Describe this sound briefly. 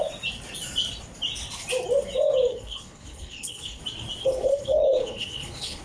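Cage birds calling.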